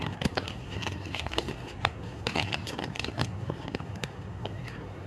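Thin plastic toy wrapper from a Kinder Joy egg crinkling as hands open it, a dense run of sharp crackles that thins out near the end.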